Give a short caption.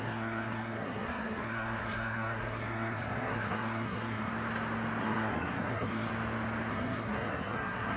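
Jet engine noise from a Boeing 737-900ER's two CFM56-7B26 turbofans at takeoff power, as the airliner rolls, lifts off and climbs away.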